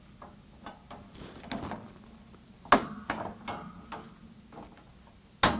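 Wire tine rows of a dishwasher lower rack being raised and clicked into their locked position. Scattered light clicks and rattles of wire, with two sharper clacks, one about three seconds in and one about five and a half seconds in.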